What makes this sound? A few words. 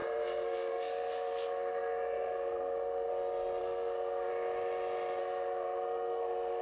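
steam locomotive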